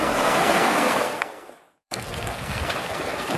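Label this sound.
waves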